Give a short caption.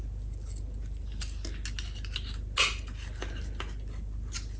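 Metal parts being handled and probed in a stripped BMW N55 engine: a few sharp metallic clicks and stretches of scraping as a tool works at a crankshaft journal where a seized big-end bearing has ground into the metal.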